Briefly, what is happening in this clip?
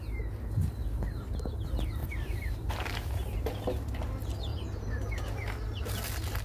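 Chickens calling off camera.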